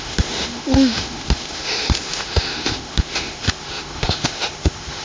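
A football being juggled: sharp knocks of the ball off the foot and knee, roughly two a second at an uneven pace.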